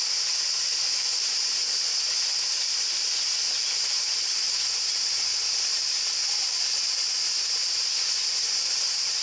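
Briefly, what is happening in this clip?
Flowing water rushing steadily, with a constant high-pitched drone over it.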